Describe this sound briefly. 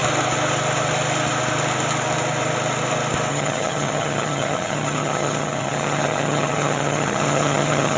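Small 6.5 hp engine running steadily under load, driving a grinding machine that is milling feed into meal.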